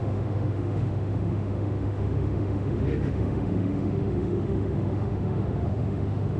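Steady low electrical hum and rushing noise of running ice cream and slush machines, with faint voices in the background.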